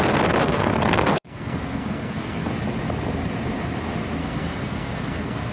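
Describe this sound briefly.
A motorboat under way, its engine running beneath heavy wind noise on the microphone and rushing water.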